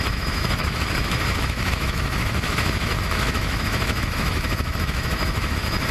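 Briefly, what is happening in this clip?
Cabin noise of a 1980 Bell 206B3 JetRanger helicopter in level flight: a steady, loud low rumble from the rotor and Allison 250 turboshaft engine, with thin steady high whines above it.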